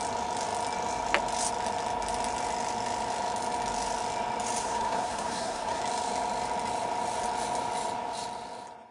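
Small hobby servos of a pan-and-tilt camera mount whirring in short bursts over a faint steady electrical hum, with one sharp click a little under one and a half seconds in. The sound fades out near the end.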